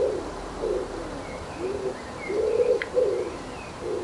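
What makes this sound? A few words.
pigeon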